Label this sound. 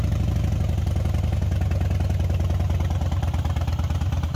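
motorcycle engine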